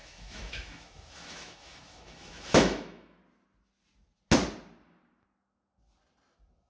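Two latex party balloons bursting as they are pressed, two sharp bangs about two seconds apart, the first about two and a half seconds in.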